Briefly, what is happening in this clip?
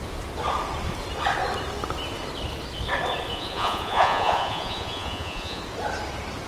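Long-eared owl calls: about six short calls.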